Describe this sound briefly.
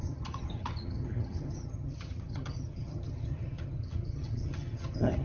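Small clicks and scrapes of a screwdriver tightening a wire into the screw terminal of a solar charge controller, over a steady low rumble.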